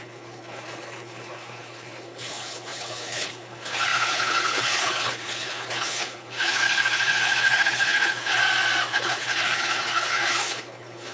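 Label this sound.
robot arm motor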